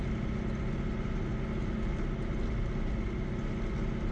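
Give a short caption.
Fiat 80-90 DT tractor's diesel engine running steadily while the tractor drives along a road, heard from inside the cab.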